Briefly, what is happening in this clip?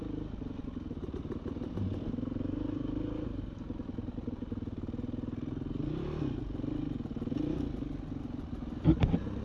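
Dirt bike engine running while riding a rough trail, its pitch rising and falling with the throttle.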